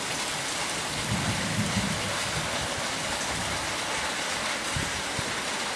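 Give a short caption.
Heavy rain falling steadily onto pavement and roofs.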